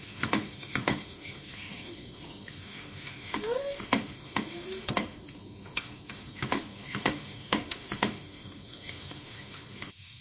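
Wire balloon whisk stirring a milk, starch and butter mixture in a pot over the heat, its wires clinking against the pot's sides every half second or so. The mixture is whisked without stopping so that the starch does not form lumps.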